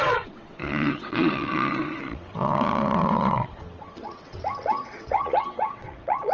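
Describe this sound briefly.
A string of wild animal calls.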